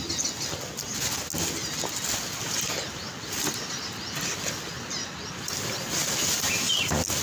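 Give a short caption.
A small spotted wild cat caught in a bamboo snare struggles, making scattered rustling and knocking against the bamboo.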